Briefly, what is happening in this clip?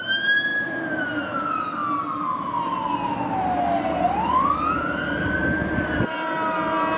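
Sirens of two fire engines, a Renault Midlum and a Scania P400, wailing in slow rising and falling sweeps that overlap.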